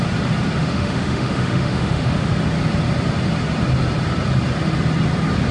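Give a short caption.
Steady low mechanical hum of a large store's air-handling and refrigeration machinery, with faint steady higher tones over it and no change throughout.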